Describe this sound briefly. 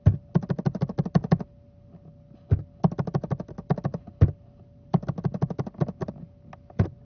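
Typing on a computer keyboard: runs of quick keystrokes broken by short pauses, with a few single keystrokes standing apart.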